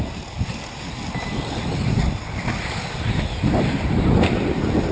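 Wind buffeting the microphone: an uneven, gusty rumble that grows stronger from about halfway through. There is a faint click about four seconds in.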